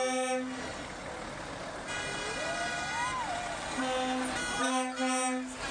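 Truck air horns sounding in several long blasts as a tractor unit drives slowly past, with the diesel engine running underneath. In the middle a thin tone wavers up and down between the blasts.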